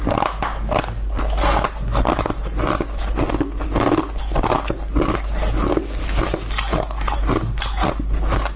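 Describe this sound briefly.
Crushed frozen ice being bitten and chewed close to the microphone: a dense, irregular run of crisp crunches that goes on without a break.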